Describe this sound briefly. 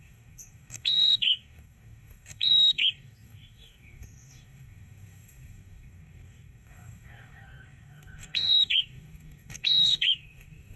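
A caged prenjak calling.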